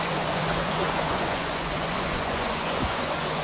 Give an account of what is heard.
Soundscapes > Nature
Distant Waves on Beach
Distant ocean waves on the beach. Recorded on the Isle of Man, Glen Maye Beach. Recorded with Rode NTG5, Tascam DR40.
ocean, sea, beach, waves, coast, shore